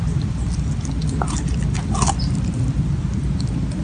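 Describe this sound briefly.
Siberian husky chewing on a raw steak bone: faint, irregular wet clicks and crunches of teeth on meat and bone.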